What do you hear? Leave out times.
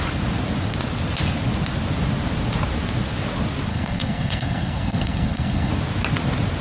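Wood campfire crackling.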